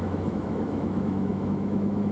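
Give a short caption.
2001 Mazda MX-5's 1.8-litre four-cylinder engine with a Jetex Fortex sport exhaust, heard from inside the car while driving, with a steady drone.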